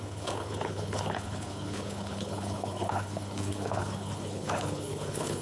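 Scattered light clicks and knocks as a G-scale model steam locomotive is pushed by hand back along its track into a wooden ramp carrier, over a steady low hum.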